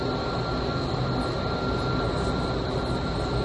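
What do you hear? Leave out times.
Vertical wind tunnel running: a steady roar of the fans and rushing air, heard from outside the glass flight chamber.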